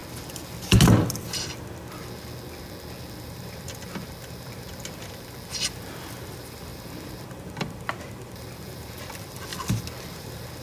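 Bench handling noises during soldering work: one sharp knock about half a second in, then a few faint clicks and taps over a low, steady room background.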